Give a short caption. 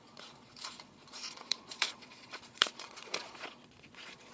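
Wrapping of a small pack of bonus trading cards being torn and crinkled open by hand, with irregular sharp crackles and ticks.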